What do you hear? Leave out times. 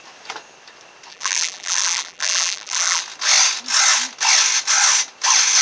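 Small hobby RC servo driven back and forth by a servo tester, its motor and gears whirring in short bursts.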